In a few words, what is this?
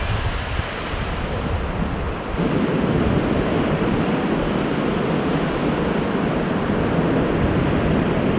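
ocean surf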